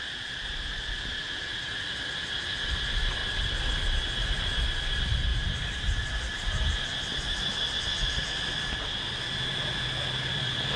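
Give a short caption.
Insects chirring in a steady, shrill drone, with a low rumbling noise underneath.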